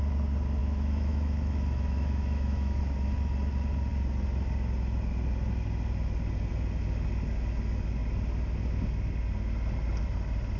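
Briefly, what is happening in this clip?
Yamaha Super Ténéré adventure motorcycle's 1,200 cc parallel-twin engine running steadily as the bike rides a dirt two-track, with a heavy low rumble and only small shifts in pitch.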